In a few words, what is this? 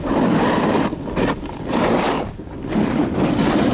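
skiing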